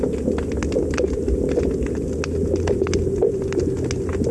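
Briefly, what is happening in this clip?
Underwater ambience.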